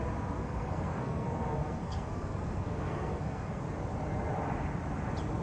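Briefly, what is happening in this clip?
Outdoor background noise: a steady low rumble.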